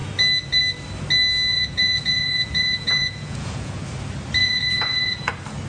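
Electric oven's touch-control panel beeping as the temperature is raised: a run of short, high-pitched beeps with two longer held beeps, about a second in and about four and a half seconds in. A low steady hum underneath and a couple of light clicks near the end.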